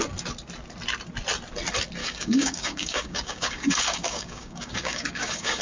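Clear plastic zip bags crinkling and rustling as they are handled and moved, with irregular small crackles and taps, a few louder ones in the middle.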